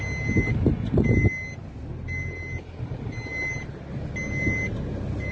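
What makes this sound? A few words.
reverse beeper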